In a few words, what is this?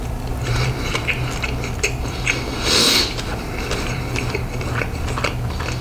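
chewing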